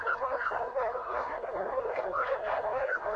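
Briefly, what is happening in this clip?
Dense, continuous chorus of many kennelled dogs barking over one another, heard from afar as one steady din.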